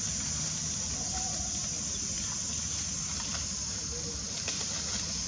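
Outdoor ambience of macaques moving about on dry leaf litter and branches: a steady high hiss with faint patter and a few small clicks, and a couple of faint brief squeaks.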